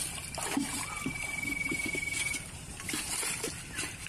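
Shallow muddy pond water splashing and sloshing as a bamboo-framed hand net and a scooping bowl are worked through it, in short uneven splashes, the sharpest about a second in.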